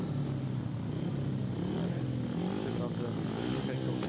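Several speedway motorcycles, single-cylinder methanol-fuelled racing engines, running at the starting line with a steady drone whose pitch rises and falls.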